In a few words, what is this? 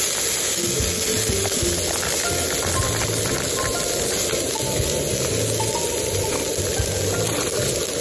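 frying food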